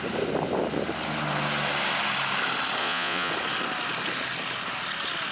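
The four radial engines of a Boeing B-17 Flying Fortress running at takeoff power as the bomber passes close on its takeoff run. The sound swells from about a second in, is loudest two to three seconds in, then eases as the plane pulls away.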